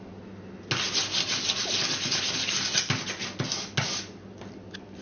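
Small finned heat sink rubbed back and forth on sandpaper: a run of rapid scratchy sanding strokes for about three seconds, starting about half a second in, then a few light scrapes and ticks. The base is being roughed up to key it for thermal adhesive.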